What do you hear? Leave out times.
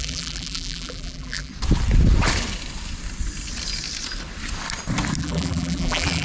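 Cheap spinning reel being cranked while a jerkbait is worked back, with clicks and rustles from handling the rod.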